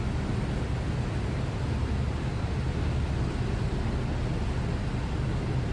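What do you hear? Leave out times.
Steady low rumble and rushing noise of a river cruise ship's engines and churning water in a lock chamber.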